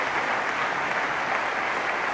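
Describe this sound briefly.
Audience applauding steadily, a dense even clapping with no break.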